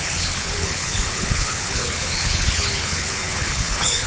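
Outdoor ambience: faint, short bird chirps scattered over a low rumbling noise.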